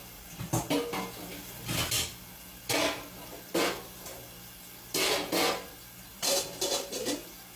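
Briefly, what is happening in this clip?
Stainless steel pots and a metal colander clanking and knocking against each other and the sink in a string of separate knocks, while cooked chickpeas are drained.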